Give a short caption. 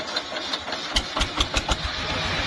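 A small single-cylinder stationary engine that drives a circular saw starts.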